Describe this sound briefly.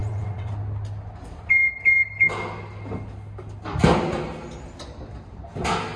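Cordless screw gun driving self-drilling screws into steel wall panels.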